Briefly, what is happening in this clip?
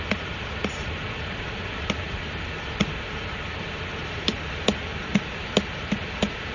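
Apple Pencil tip tapping on an iPad's glass screen.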